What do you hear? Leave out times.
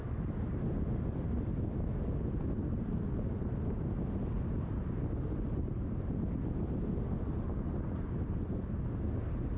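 Steady low rumble of wind buffeting the microphone, mixed with road noise from a moving car.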